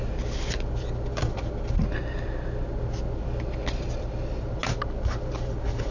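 Stiff cardboard trading cards (2021 Topps Heritage baseball cards) being handled and flipped through one by one: a soft rustle of card stock with a few sharp clicks, the loudest about four and a half seconds in, and a brief swish near the end.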